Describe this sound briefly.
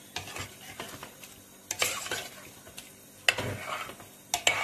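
A metal spoon stirring broccoli and carrot in water in a stainless steel pot: irregular scraping swishes and sharp clinks of the spoon against the pot.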